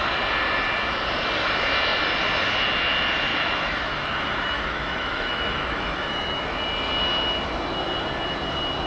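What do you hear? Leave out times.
Jet airliner engines: a steady rushing noise with a high whine.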